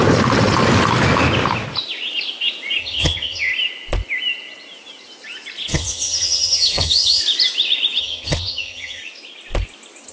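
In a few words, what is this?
cow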